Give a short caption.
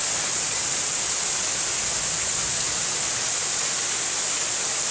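Steady rain falling in a thunderstorm, an even hiss with no breaks.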